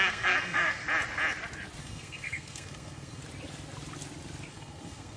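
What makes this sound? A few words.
duck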